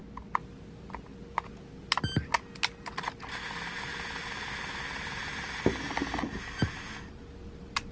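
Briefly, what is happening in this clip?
Sony WM-EX621 Walkman cassette player's controls and mechanism clicking repeatedly as its buttons are pressed.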